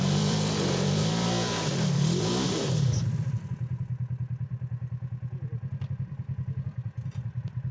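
Polaris RZR side-by-side engine revving hard, rising and falling in pitch, while its tyres spin in loose dirt with a loud hiss of spraying dirt. About three and a half seconds in, the revving and the hiss stop suddenly and the engine drops back to a steady pulsing idle.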